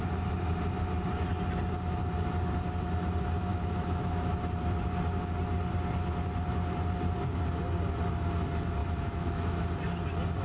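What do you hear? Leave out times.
Cabin noise of a turboprop airliner on approach with its landing gear down: a loud, steady propeller-and-engine drone with a constant thin whine above it and airflow rushing past the fuselage.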